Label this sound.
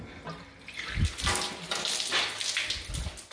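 sheet metal duct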